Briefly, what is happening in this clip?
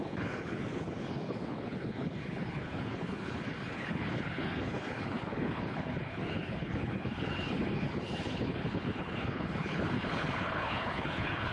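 Boeing 737-800's CFM56 jet engines running steadily as the airliner rolls along the runway after landing.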